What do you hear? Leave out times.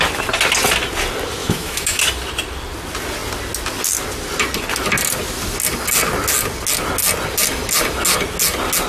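Ratchet wrench clicking as it turns a bolt on the rear brake caliper.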